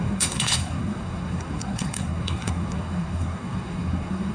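A raw egg being cracked: a quick cluster of sharp shell cracks about half a second in, followed by a few faint small clicks. A steady low hum runs underneath.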